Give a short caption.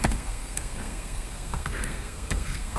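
Computer keyboard keystrokes and mouse clicks: about ten separate sharp clicks at irregular intervals, over a faint steady low hum.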